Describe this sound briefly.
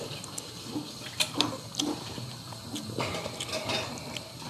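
A person eating bakso (meatball soup) from a bowl: a spoon clicks against the bowl a few times, with soft eating and soup sounds between.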